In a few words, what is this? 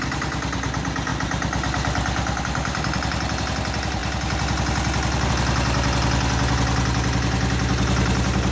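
diesel engine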